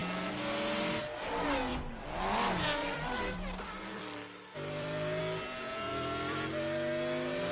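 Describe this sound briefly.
Several race car engines running at high revs. Their pitch climbs steadily.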